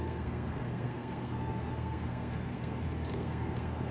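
Steady low hum with a faint steady tone above it, and a few faint short ticks in the second half.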